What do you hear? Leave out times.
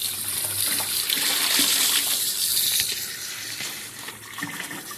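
Tap water pouring into a plastic bucket while clothes are hand-washed, scrubbed and wrung in the soapy water, with splashes and sloshing.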